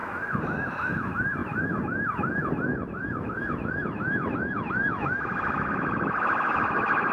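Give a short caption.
Police car siren in yelp mode.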